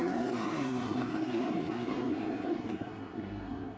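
A Ferrari and a second sports car passing at speed at the end of a drag run, their engine notes dropping in pitch as they go by, then holding steady as the cars pull away and slowly fade.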